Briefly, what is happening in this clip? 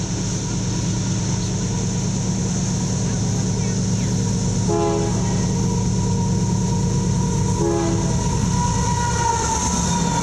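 Freight diesel locomotives running past at close range, a dense steady rumble.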